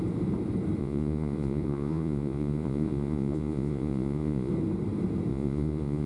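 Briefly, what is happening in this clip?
Steady low rumble of engines and airflow inside the cabin of a Boeing 737-800 on final approach, before touchdown.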